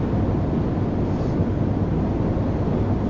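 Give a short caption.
Inside a lorry's cab on the motorway: the truck's engine drones steadily under tyre and road noise while it cruises at an even speed.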